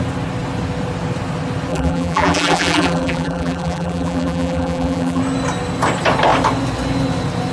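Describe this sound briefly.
McElroy Talon 2000 butt fusion rig running with a steady mechanical hum, while its heater plate is lowered between the HDPE pipe ends.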